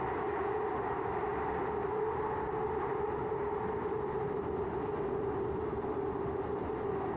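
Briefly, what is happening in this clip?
Metro train running, heard from inside the passenger car: a continuous rumble.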